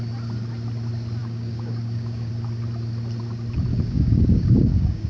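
A kayak's motor running with a steady, even hum for about four seconds, then cutting off. Irregular low rumbling and knocks follow.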